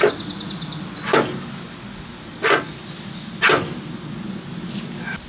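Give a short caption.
Sharp metallic clicks and knocks, about ten at irregular intervals, from a socket wrench turning the spindle pulley nut on a riding-mower deck as it is tightened down.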